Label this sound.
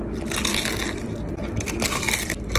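chewing food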